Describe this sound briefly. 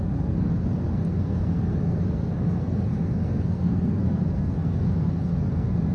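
Steady cabin noise inside an Embraer 190 airliner in flight: a constant low rumble of airflow and its GE CF34 turbofan engines, with a faint steady tone running through it.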